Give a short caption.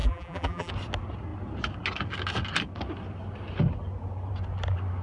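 Clicks and knocks from the rear door and cab of a pickup truck being opened up and looked through.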